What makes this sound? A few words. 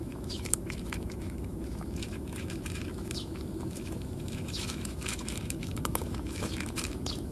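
cat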